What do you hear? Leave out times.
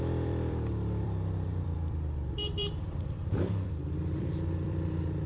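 2006 Ducati Monster 620's air-cooled L-twin engine running under way, its pitch rising and falling as it pulls and eases off.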